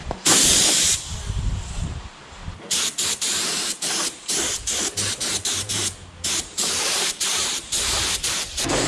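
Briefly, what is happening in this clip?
POR15 high build primer being sprayed onto a car fender in repeated short hissing bursts.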